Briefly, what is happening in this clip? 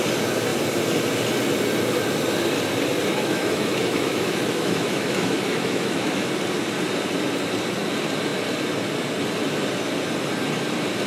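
HTC concrete floor grinder running steadily, its grinding head turning on a concrete slab during polished-concrete grinding.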